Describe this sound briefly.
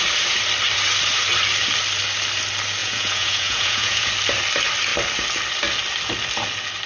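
Sliced potatoes and onions sizzling in oil in a stainless steel pot while a wooden spatula stirs them, knocking and scraping against the pot in frequent irregular taps.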